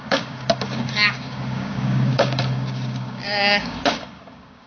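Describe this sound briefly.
Plastic bottles being flipped and landing on a concrete floor.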